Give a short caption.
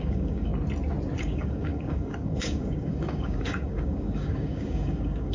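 Scissors snipping through raw offal (a heart), a handful of short sharp wet snips at uneven intervals over a low steady hum.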